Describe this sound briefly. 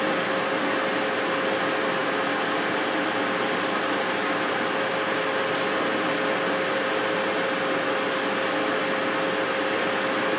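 Enco gear-head metal lathe running steadily while the tool takes a power-fed turning pass along a steel bar held between the chuck and the tailstock center. A steady drone with a single steady whine runs through it.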